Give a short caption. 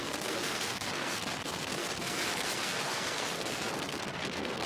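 Hurricane Sandy's storm wind buffeting the microphone in a loud, steady rush, with waves breaking on a rocky shore beneath it.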